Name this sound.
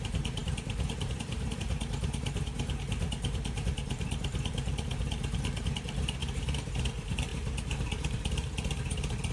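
truck engine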